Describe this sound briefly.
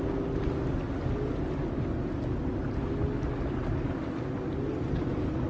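Jet engines of a twin-engine widebody airliner on landing approach.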